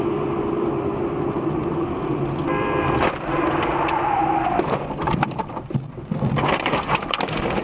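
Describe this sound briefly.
Sound of a car in motion as a dashcam picks it up, with engine and road noise.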